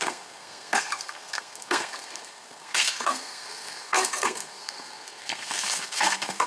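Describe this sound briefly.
A knife chopping on a wooden cutting board.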